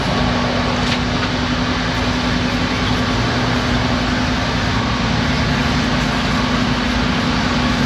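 Steady mechanical drone from running shop machinery, with a constant low hum that sets in just after the start.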